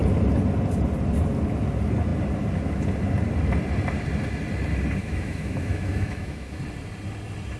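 Chevrolet Silverado pickup driving slowly on a paved road, heard from inside the cab: a low engine and tyre rumble that grows steadily quieter.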